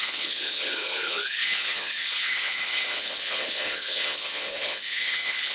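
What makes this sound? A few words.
angle grinder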